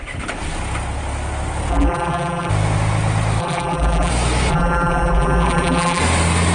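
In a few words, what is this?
truck engine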